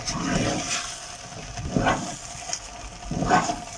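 Thick, ghee-laden rava kesari being stirred and folded in a pan with a spatula: a few slow, soft scraping strokes, the clearest about two and three and a half seconds in, over a steady light sizzle from the hot ghee and oil.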